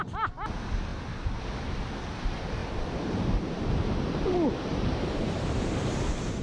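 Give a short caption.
Ocean surf breaking and washing on the beach, with wind buffeting the microphone.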